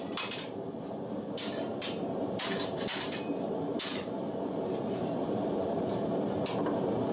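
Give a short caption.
Escutcheon-style hand hammer striking hot steel plate over the horn of an anvil stake, hot-forming a gauntlet.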